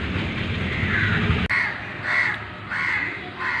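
A bird calling about five times in a row, short calls roughly every half second to second, over a low background noise that drops away about one and a half seconds in.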